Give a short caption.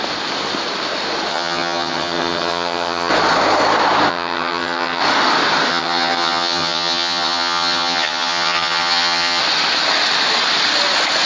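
Steady rushing noise of wind on the microphone of a moving camera.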